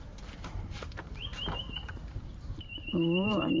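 A high, thin animal call, twice: a short one about one and a half seconds in, and a longer, fast-warbling one near the end, with a woman speaking over it.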